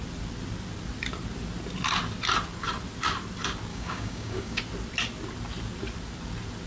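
Light plastic clicks and crackles from a small plastic spoon and crunchy biscuit balls in a plastic surprise-egg tray, a run of sharp clicks between about two and five seconds in.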